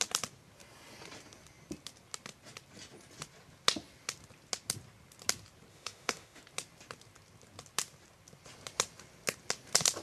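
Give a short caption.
Irregular clicks, taps and crinkles of kitchen handling: a plastic ketchup squeeze bottle squeezed over glass baking dishes, and a spoon spreading the ketchup against the glass.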